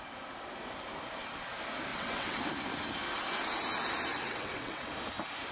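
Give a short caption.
A procession of large diesel farm tractors driving past one after another on a wet road. Their engines and tyre hiss swell as each machine comes close, and the sound grows louder overall.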